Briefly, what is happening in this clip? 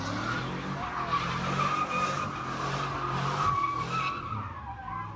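Chevrolet Silverado pickup doing donuts, its engine revving up and down while the tires squeal continuously on the pavement.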